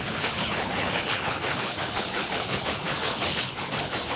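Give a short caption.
Steam locomotive's multi-chime whistle sounding two long blasts, one short and one long: the grade-crossing signal. It sounds over the exhaust of two steam locomotives working hard up a steep grade. After the whistle stops, a steady rush of steam and running gear continues, with a regular beat as the train rolls past.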